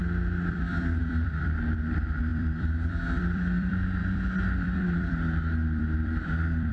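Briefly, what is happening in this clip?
Polaris 340 Classic snowmobile's two-stroke engine running steadily under way, its pitch rising and falling a little as the sled moves along.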